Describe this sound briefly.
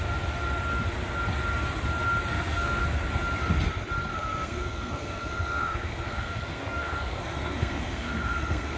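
A construction vehicle's reversing alarm beeping over a steady low rumble of site machinery.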